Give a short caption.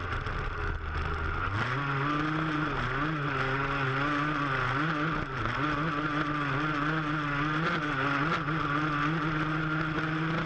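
Dirt bike engine pulling hard over a rough stubble field, heard close from the rear fender.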